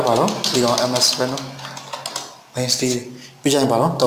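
A man talking in short phrases, with computer keyboard keys typed in the pauses between them.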